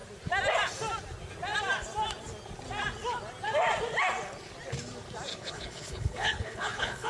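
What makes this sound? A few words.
human voice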